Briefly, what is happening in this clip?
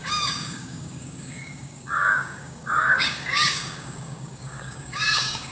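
Malabar pied hornbills calling: bouts of loud, harsh cackling notes in quick series, about five bouts with short pauses between them.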